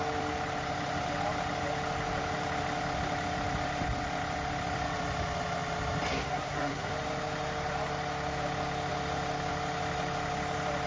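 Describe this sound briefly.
Side-loading garbage truck's diesel engine idling steadily with a whine over it.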